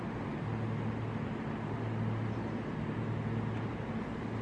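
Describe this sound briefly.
A Kintetsu limited express train standing at a platform.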